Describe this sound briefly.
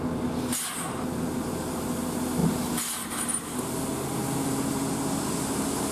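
Volvo FH 420 truck's six-cylinder diesel running steadily while tipping a load of sand with the trailer body raised.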